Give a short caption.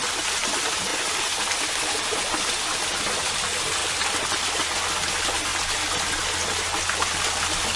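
Steady, even rushing noise like running water, with a low hum underneath.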